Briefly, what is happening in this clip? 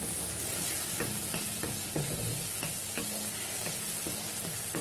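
Onions, garlic and green chillies sizzling in hot oil in a kadai, stirred with a metal spatula that clicks and scrapes against the pan.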